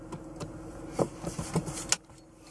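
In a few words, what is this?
power window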